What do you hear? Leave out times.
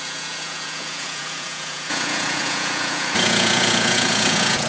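Snowblower's gas engine running while the machine throws snow, with a strong hiss over the engine note. It gets louder in two steps and cuts off abruptly.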